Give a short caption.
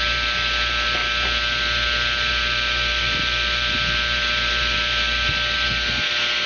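Table saw running steadily.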